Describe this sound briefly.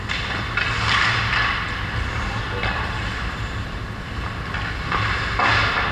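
Ice hockey rink sounds: distant knocks of sticks, puck and boards from play at the far end.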